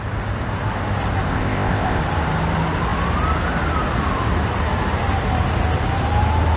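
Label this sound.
siren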